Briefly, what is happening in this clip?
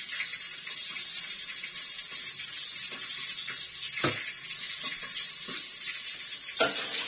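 Steady sizzle of food frying in a covered pan on a gas stove.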